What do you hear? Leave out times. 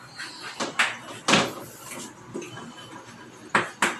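Chalk tapping and scraping on a blackboard as words are written: a series of short, uneven taps and strokes.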